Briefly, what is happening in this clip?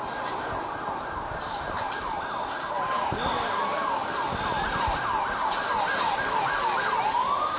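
Emergency vehicle siren cycling through its patterns: a falling wail.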